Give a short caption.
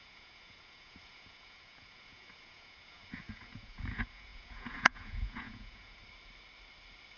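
Steady rushing of a muddy flash flood churning down the Virgin River channel.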